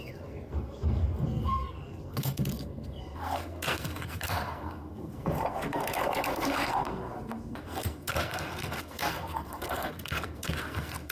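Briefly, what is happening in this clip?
Santa Cruz Tech Deck fingerboard clacking and rolling on a tabletop and a plastic rail: sharp clicks of the tail popping and the board and wheels landing, with short stretches of the small wheels rolling.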